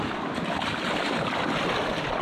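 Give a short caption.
Running water of a rocky hill stream, a steady rush.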